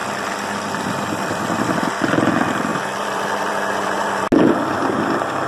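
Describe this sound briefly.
Electric hand mixer running steadily, its twin wire beaters whisking egg whites to a froth in a plastic bowl.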